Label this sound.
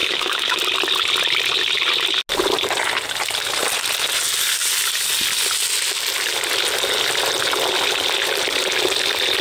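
frying fish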